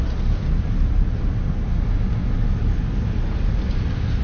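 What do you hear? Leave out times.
A car driving along a suburban road.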